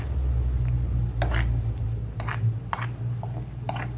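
A white plastic spatula stirring thick sambal in a non-stick pan, scraping the pan in short strokes about one or two a second, over a steady low hum.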